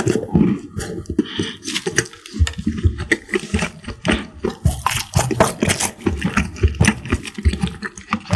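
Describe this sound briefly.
Milk pouring from a carton into a glass mug, rising in pitch as the mug fills.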